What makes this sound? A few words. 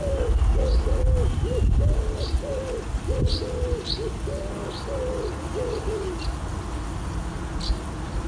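pigeon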